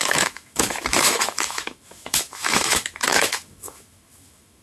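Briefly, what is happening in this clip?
Pages of a thick, stuffed collage file being leafed through by hand.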